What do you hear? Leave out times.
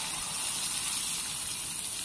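Hot cooking oil in a wok over a portable gas stove: a steady hiss.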